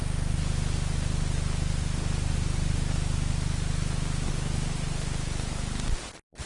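Steady hiss over a low hum, the noise of an old silent newsreel film transfer with no soundtrack. It cuts off abruptly about five and a half seconds in, leaving a few brief crackles.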